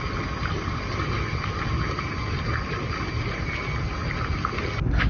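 Stand mixer running steadily, its wire whip churning cream that has broken into butter clumps and buttermilk, with a wet sloshing; it stops shortly before the end.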